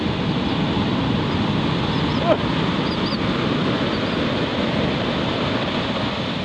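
Heavy surf from a hurricane swell breaking and washing toward the shore, a steady rush of whitewater, with one brief sharp sound about two and a half seconds in.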